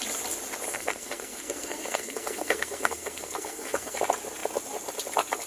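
Water boiling in a pot of cassava pieces, bubbling with a dense stream of small irregular pops.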